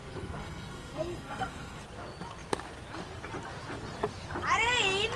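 A single sharp knock about three seconds in, then from about five seconds cricket players shouting loudly in high, wavering voices.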